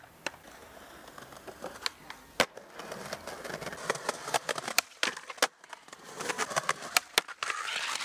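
Skateboard rolling on pavement, its wheels clicking at a regular pace. A sharp crack of the board about two and a half seconds in is from a pop or landing. Near the end the board scrapes steadily along a concrete ledge in a grind or slide.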